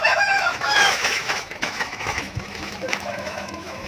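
Chickens clucking faintly, a few short calls near the start, then quieter.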